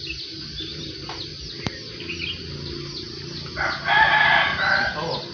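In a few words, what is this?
rooster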